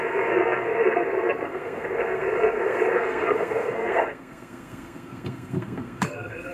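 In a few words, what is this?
radio static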